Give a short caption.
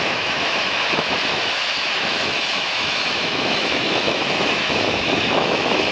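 Airbus A320 jet engine running at idle: a steady whine and rush of air with no change in level.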